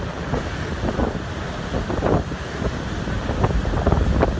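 Wind buffeting the microphone in uneven gusts, over the rushing of harbour water churned up by a cruise ship's propellers and thrusters below.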